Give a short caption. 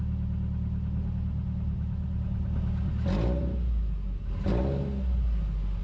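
Subaru boxer engine running at the tailpipe with its exhaust pipe broken in two, idling with a few short blips of the throttle.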